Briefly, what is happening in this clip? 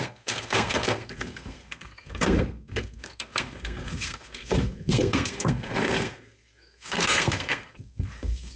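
Irregular metal clunks and knocks from working on a BMW E46's rear suspension: the lower camber arm bolts being forced out with the wheel pushed for leverage, and a new adjustable lower camber arm being fitted.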